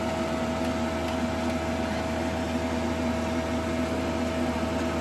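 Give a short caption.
Cupola furnace's air blower running with a steady drone and a constant whine.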